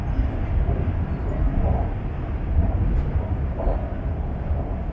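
Steady low rumble of a subway train running, heard from inside the passenger carriage, with a faint click about three seconds in.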